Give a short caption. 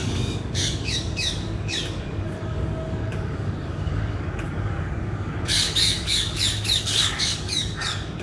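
A parrot calling in short, shrill squawks, in bursts of two to four.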